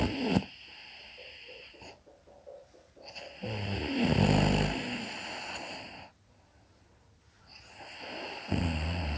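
A woman snoring in her sleep: a short snore at the start, a longer one about three and a half seconds in, and another near the end, with quiet breaths between.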